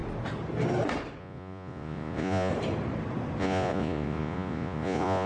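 Four hollow metal clunks, about a second or so apart, from a pickup truck's steel bed being shifted while it is rigged to be lifted off the frame.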